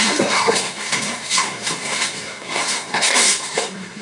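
Chihuahua puppies scuffling in a cardboard shoebox, their claws scratching and bumping the cardboard, with a few short, high squeaking yelps. The loudest burst comes about three seconds in.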